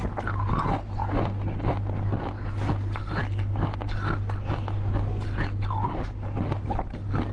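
Close-miked chewing and biting sounds: wet mouth noises and many small clicks as a powder-coated candied fruit ball on a skewer is eaten, over a steady low hum.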